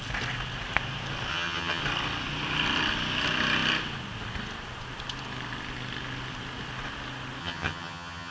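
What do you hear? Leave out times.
Evolve Bamboo GTX electric skateboard riding on a concrete path: a steady hum of motors and wheels with wind noise, and a few sharp clicks as the wheels cross pavement joints.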